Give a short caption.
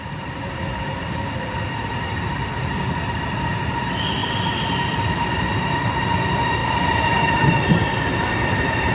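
Chinese high-speed electric train pulling in alongside the platform: a low rumble with a steady high whine, growing louder as it comes in.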